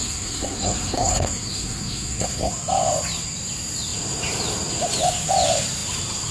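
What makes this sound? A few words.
dove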